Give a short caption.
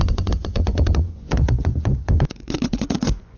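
Clear plastic sticky tape crinkling, sticking and peeling right against a microphone, heard as many close, sharp crackles and scrapes.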